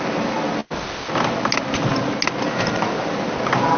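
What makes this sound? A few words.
mouse click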